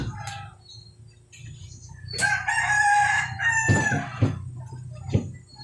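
A long drawn-out animal call, steady in pitch for about a second and a half, starting a couple of seconds in. Several sharp knocks come around it as things are handled in the refrigerator.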